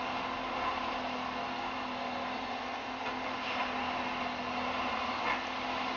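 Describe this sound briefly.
Diesel engine of a yellow railway track maintenance machine running steadily as the machine creeps along the track, with a constant low hum and a few faint clunks.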